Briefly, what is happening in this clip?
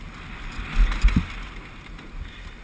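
A 2011 Specialized Big Hit downhill mountain bike running fast over a rocky gravel track, heard from a helmet-mounted camera: a steady rush of wind and tyre noise broken by frequent low thumps and rattles as the wheels hit rocks.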